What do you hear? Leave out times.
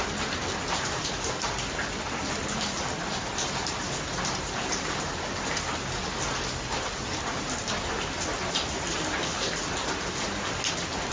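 Recorded steady rain, an even hiss with many small drop ticks throughout.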